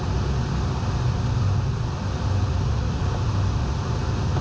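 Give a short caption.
Steady rush of air with a low rumble inside an ASK21 two-seat glider's cockpit under aerotow, unchanging throughout.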